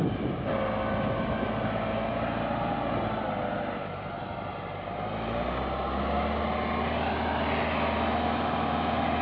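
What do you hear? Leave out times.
Massey Ferguson 385 tractor's diesel engine running hard under heavy load, pulling a trolley loaded with sugarcane. The engine note is steady.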